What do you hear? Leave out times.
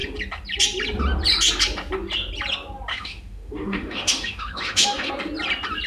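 Budgerigars chirping and chattering: a continuous run of short, sharp chirps in quick succession, with warbling chatter between them.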